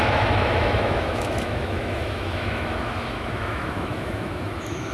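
Jet noise from a Boeing 737 MAX 8-200's CFM LEAP-1B engines as the airliner rolls along the runway. The sound fades over the first couple of seconds, then settles into a steady low rumble.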